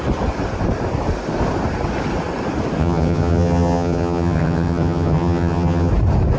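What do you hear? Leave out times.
Wind buffeting the microphone over the rushing and splashing of a sailing yacht's bow wave as the heeled hull cuts through choppy sea, with heavier gusts a few times.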